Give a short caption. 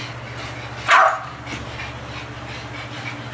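Boston terrier puppy barking.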